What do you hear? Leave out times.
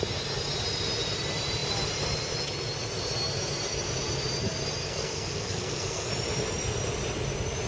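Turbine engine of an H1 Unlimited hydroplane running loud and steady, its high whine slowly climbing in pitch as the boat pulls away from the dock.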